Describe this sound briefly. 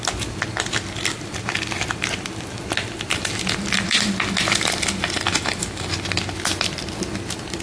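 Thin clear plastic wrap crinkling and crackling as it is worked off a wristwatch by hand.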